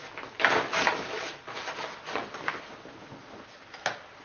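Rustling and shuffling of gear being handled and stuffed into a hunting backpack, busiest in the first half, with one sharp click about four seconds in.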